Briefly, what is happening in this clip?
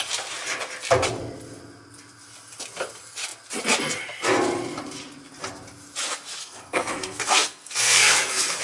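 Granular Speedy Dry oil absorbent being scraped and rubbed over the steel floor of an emptied heating-oil tank, soaking up the last of the oil.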